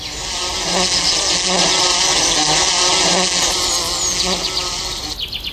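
A bee buzzing, swelling in loudness and then fading away, with a few faint high chirps.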